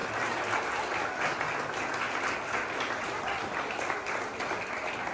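Applause from a choir of a few dozen singers clapping together, dying away near the end.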